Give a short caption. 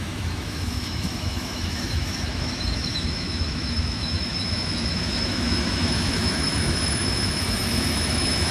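Passenger coaches and double-deck car-carrier wagons of a train arriving at a station roll slowly past, the wheels rumbling and clicking over the rail joints.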